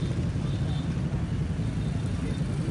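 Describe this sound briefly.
Steady low rumble of street traffic with motorbike engines running close by, and voices talking faintly in the background now and then.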